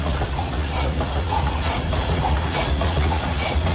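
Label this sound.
steam engine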